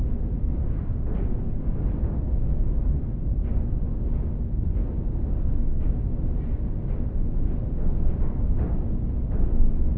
At the underearth pre room hall to the private chael and some seperated farewell rooms.
The sound of the carpeted silent ambience with the crackling accents of some electric lights and wooden doors. In the background some voices from the entrance.
This recording is part of the intermedia sound art exhibition project - sonic states
soundmap nrw - topographic field recordings, social ambiences and art places